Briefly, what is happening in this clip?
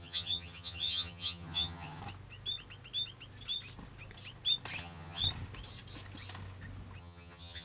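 Aviary finches chirping continually with many short, high calls, some in quick runs. A few brief wing flutters come through as birds fly about.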